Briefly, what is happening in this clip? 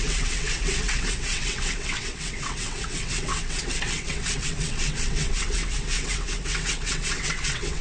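Wooden spoon stirring gari into hot water in a pot to make eba: a fast, steady run of rubbing, scraping strokes against the pot.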